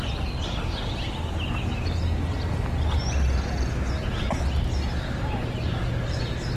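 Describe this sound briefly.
Birds chirping in the street trees, many short calls scattered throughout, over a steady low city rumble, with a couple of sharp clicks.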